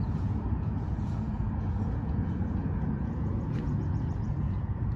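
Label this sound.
ambient rumble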